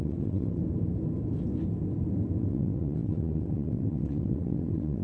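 Airliner cabin noise: a steady low rumble of the engines and rushing air.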